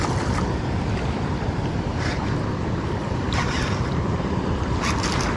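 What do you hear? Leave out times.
Wind buffeting the microphone over the steady rush of a shallow river, with a few short hisses now and then.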